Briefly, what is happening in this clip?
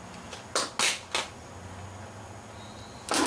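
Three sharp clicks as battery cable clamps are put on.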